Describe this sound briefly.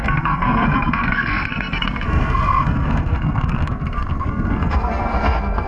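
Tamiya Sand Scorcher radio-controlled buggy driving over grass, heard through a camera mounted on the car. A whine from the electric motor and gears shifts in pitch with the throttle, over a low rumble of the wheels and chassis bouncing across the lawn.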